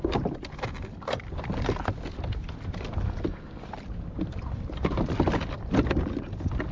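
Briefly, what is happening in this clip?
Scattered knocks and clatter aboard a small boat over a steady low rumble.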